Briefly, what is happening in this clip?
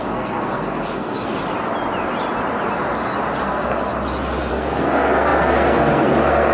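Street traffic.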